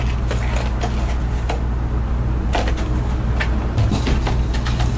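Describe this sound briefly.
Scattered light clicks and knocks over a steady low hum.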